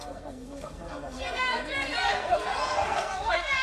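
A man talking over background chatter, then, from about one and a half seconds in, loud high-pitched voices shouting in short repeated yells.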